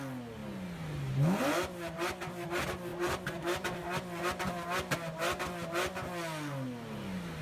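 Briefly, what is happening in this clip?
A parked car's engine being revved: two quick blips.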